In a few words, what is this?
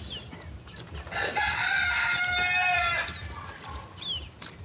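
rooster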